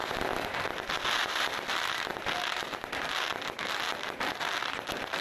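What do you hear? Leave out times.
Fireworks display: aerial shells bursting and crackling in a dense, unbroken run of pops and bangs.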